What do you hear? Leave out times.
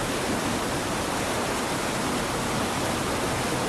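Water pouring through the openings of a sluice weir and churning into the pool below: a loud, steady rush that does not change.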